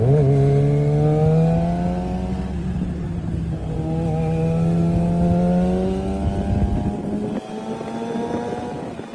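Kawasaki ZX-25R's 250 cc inline-four engine revving up as the bike accelerates. The pitch climbs, breaks off about three seconds in, climbs again, drops about seven seconds in and climbs once more, like upshifts through the gears.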